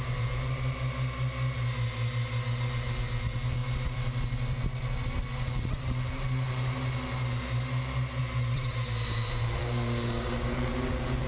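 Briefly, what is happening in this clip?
Parrot AR.Drone 2.0 quadcopter's electric motors and propellers running steadily while hovering, heard up close from the camera mounted on the drone.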